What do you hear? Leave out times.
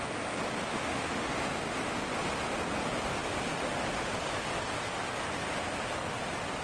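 Surf on rocks.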